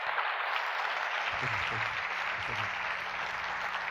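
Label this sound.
applause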